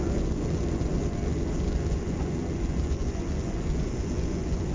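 Steady low rumble inside the cabin of a Boeing 737 taxiing on the ground, its jet engines running at low taxi power.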